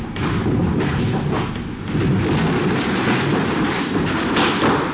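A room shaking in a seismic test: a continuous low rumble with many rapid knocks and bangs as furniture, bookcases and loose objects rattle, shift and topple.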